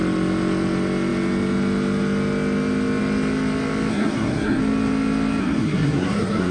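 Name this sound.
motorcycle engine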